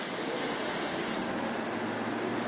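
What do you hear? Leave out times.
Steady street traffic noise on wet pavement, with two stretches of hissing.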